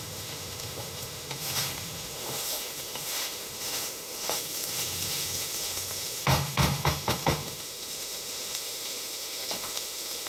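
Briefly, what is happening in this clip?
Potato cubes in poppy seed paste frying with a faint, steady sizzle in a non-stick pan as they are stirred.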